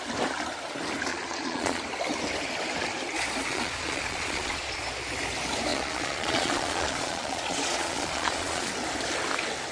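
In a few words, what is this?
river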